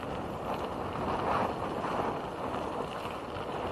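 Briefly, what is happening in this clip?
Steady rushing of wind over the microphone while riding a bicycle, with the tyres rolling on a rough path underneath.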